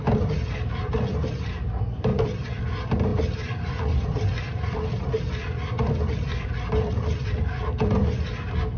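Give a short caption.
Long metal spoon stirring soy milk in a large stainless-steel stockpot, with repeated soft scraping strokes against the pot and a few light clinks.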